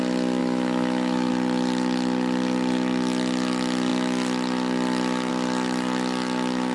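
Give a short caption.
An engine running steadily at one constant speed, an even droning hum with a clear pitch. Its tone shifts slightly a few times.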